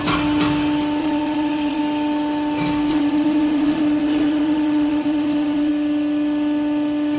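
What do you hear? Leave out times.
Hydraulic power unit on a cylinder test bench running: electric motor and pump with a steady hum and whine, working a telescopic hydraulic cylinder.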